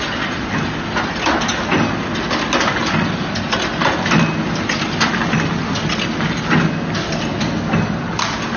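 Servo flow-wrapping packing machine and its short infeed conveyor running: a steady mechanical hum with irregular sharp clicks and clacks about once or twice a second as remote controls are fed through and sealed in film.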